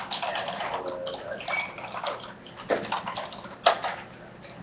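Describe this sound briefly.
Computer keyboard typing.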